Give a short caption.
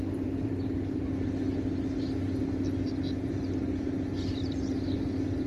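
A steady low motor hum drones on unchanged.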